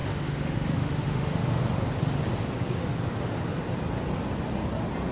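Steady low engine rumble under an even hiss, strongest in the first two seconds and easing a little after.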